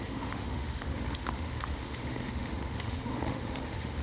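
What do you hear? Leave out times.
Orange-and-white kitten purring steadily.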